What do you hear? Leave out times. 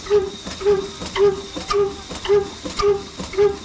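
A 'Super Modern 22' locally built Ruston Hornsby-type single-cylinder horizontal diesel engine running steadily.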